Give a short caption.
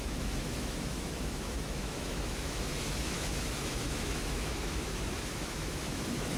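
Surf breaking against a rocky shore.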